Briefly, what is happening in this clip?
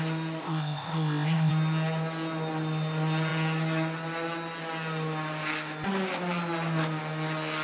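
A random orbital sander runs steadily on a slatted wood panel.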